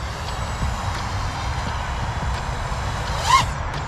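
Diatone Roma F5 V2 five-inch FPV freestyle quadcopter flying at a distance, its motors and propellers a faint steady whine over a low rumble, with a brief rising-and-falling rev near the end.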